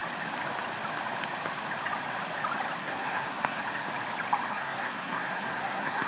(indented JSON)
{
  "title": "Mousebank Rd, Lanark, UK - Water Ferrics Recording 001: Mouse Water Drizzle",
  "date": "2020-06-26 13:31:00",
  "description": "3-channel recording with a stereo pair of DPA 4060s and an Aquarian Audio H2a hydrophone into a Sound Devices MixPre-3.",
  "latitude": "55.69",
  "longitude": "-3.78",
  "altitude": "148",
  "timezone": "Europe/London"
}